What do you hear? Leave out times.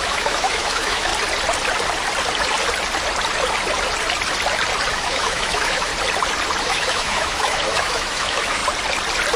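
River water flowing steadily: an even wash of sound with fine splashing and trickling in it.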